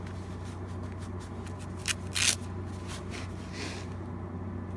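Steady low electrical hum of welding equipment, with a couple of short rustling hisses about two seconds in.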